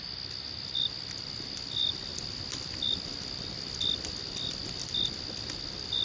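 Night-time cricket ambience fading in: a steady high insect trill with separate short cricket chirps about once a second. A few faint clicks, and one sharper click about two and a half seconds in.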